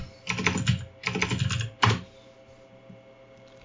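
Typing on a computer keyboard: keys clicking in quick runs for about two seconds, ending with one sharper keystroke.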